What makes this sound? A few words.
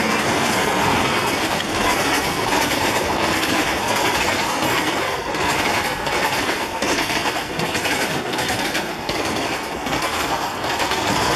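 freight train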